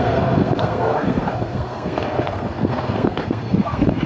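Indistinct voices with wind noise and scattered knocks from a phone microphone being handled outdoors.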